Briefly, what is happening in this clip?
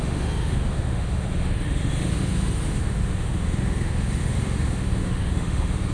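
Steady city street ambience: a constant low rumble of traffic, without distinct events.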